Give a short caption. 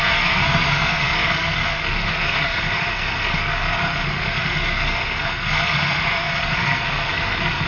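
Motorcycle engine running steadily at cruising speed, heard from on the bike, mixed with a constant rush of wind and road noise.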